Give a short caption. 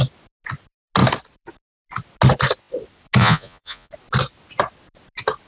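Computer keyboard typing.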